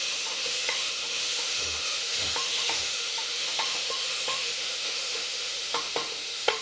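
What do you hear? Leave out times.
Tomatoes, onion and masala sizzling steadily as they fry in oil in an aluminium pressure cooker, salted so the tomatoes soften. A wooden spatula stirs them, scraping and tapping against the pot.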